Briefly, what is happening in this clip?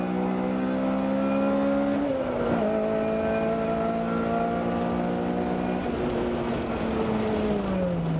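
Car engine heard onboard at full throttle on a race track.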